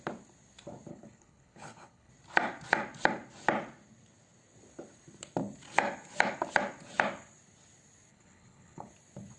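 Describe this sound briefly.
Kitchen knife cutting through raw peeled pumpkin and striking a wooden cutting board.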